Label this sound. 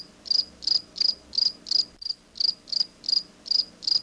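cricket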